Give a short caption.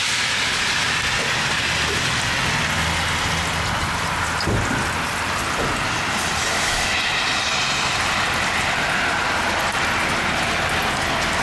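Freezing rain and sleet falling on pavement and grass, a steady hiss, with a low steady hum underneath.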